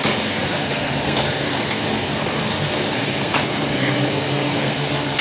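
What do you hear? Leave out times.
Light, irregular clicks and taps of plastic and metal parts as a ring light's tripod stand and mount are handled and their clamp and knobs worked, about eight clicks over a steady hiss.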